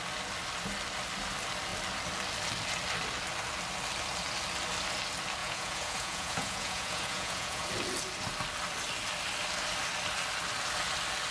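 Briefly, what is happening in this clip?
Boneless chicken pieces and chopped green onion frying in oil in a nonstick frying pan, a steady sizzle.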